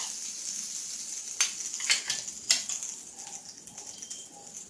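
Butter sizzling as it melts on the hot plates of a preheated electric sandwich maker, with a few sharp clicks of a spoon on the plates in the middle; the sizzle slowly dies down.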